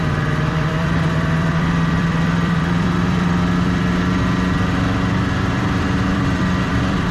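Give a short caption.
1974 Arctic Cat Cheetah 340 snowmobile's Kawasaki 340cc two-stroke engine running under way.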